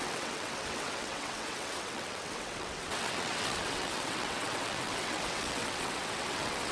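Sea waves washing and breaking against rocky cliffs: a steady rushing surf that grows a little louder about three seconds in.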